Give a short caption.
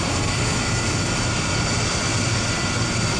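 An engine running steadily, with a steady high whine over the drone.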